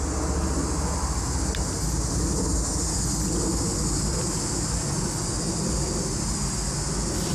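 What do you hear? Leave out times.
Steady high-pitched chorus of crickets over a low outdoor rumble.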